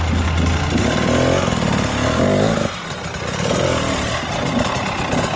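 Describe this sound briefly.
Off-road enduro motorcycle engines running at low revs with irregular throttle blips, as a rider eases the bike over rocks at walking pace.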